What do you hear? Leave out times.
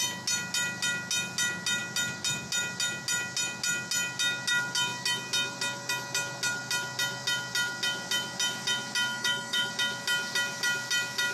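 RACO mechanical crossing bell ringing with evenly spaced, rapid strikes, while a train of empty grain hopper cars rolls past.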